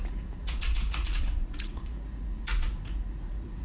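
Typing on a computer keyboard: a few quick keystrokes about a second in, then single key presses, the loudest near three seconds in.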